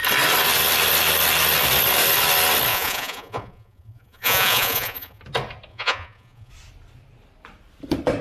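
Cordless electric ratchet running for about three seconds, then again briefly, backing out a 10 mm bolt. A few clinks and knocks of tools follow near the end.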